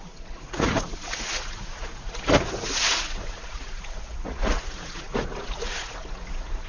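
Wind buffeting the microphone over open, choppy sea, with water splashing and slapping against the boat's hull in irregular surges every second or so.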